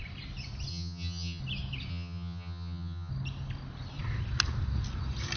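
Outdoor river ambience: scattered bird chirps and a steady high insect drone over a low rumble. The drone grows louder about two-thirds of the way through, and a couple of light clicks come near the end.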